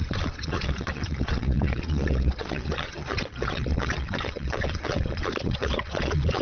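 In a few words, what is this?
dog drinking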